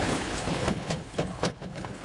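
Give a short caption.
Steady, loud hissing din of hinge-assembly machinery.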